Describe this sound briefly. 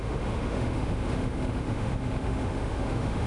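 Supercharged Honda S2000's four-cylinder engine under hard acceleration, heard inside the cabin.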